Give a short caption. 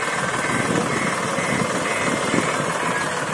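Diesel engines of a Sonalika DI 745 III tractor and a JCB backhoe loader running hard under load, as the tractor with its loaded trailer is pushed out of soft soil.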